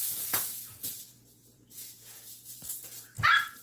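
A swishing rush in the first second as a plastic hula hoop spins around a child's waist, then a small dog barks once, short and loud, about three and a half seconds in.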